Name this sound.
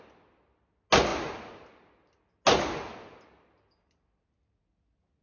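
pistol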